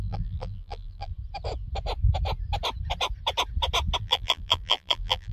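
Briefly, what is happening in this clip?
Chukar partridge calling.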